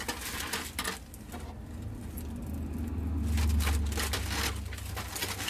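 Small cosmetic containers and packaging clicking and clattering as they are handled, with a low rumble that swells about halfway through.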